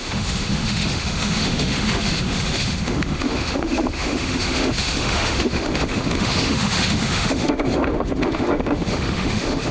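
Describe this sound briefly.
Wind buffeting an action camera's microphone on a mountain bike descending a dirt trail, over the rumble of knobbly tyres on the ground. Frequent short knocks and rattles come from the bike going over bumps.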